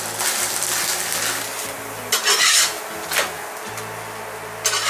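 Metal slotted spatula scraping and rubbing against a black iron tawa under a frying spinach chickpea-flour pancake, in a few short rasping strokes, the loudest near the middle and near the end, over a faint sizzle.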